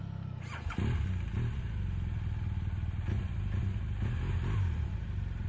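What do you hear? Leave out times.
Large touring motorcycle on low-speed manoeuvres, its engine pitch rising and falling again and again as the throttle opens and closes.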